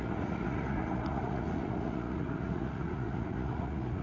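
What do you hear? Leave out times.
Freight train's open wagons rolling past on the rails.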